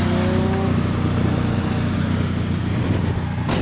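Car engine idling steadily, a low even hum, with one sharp click near the end.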